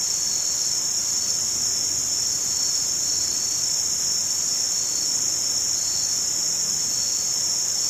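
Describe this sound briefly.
Steady high-pitched chorus of insects.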